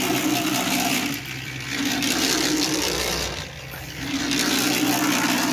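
Electric drum mixer running with a batch of cement-sand masonry mortar in it: a steady motor hum with a churning sound that swells and fades about every two seconds as the drum turns.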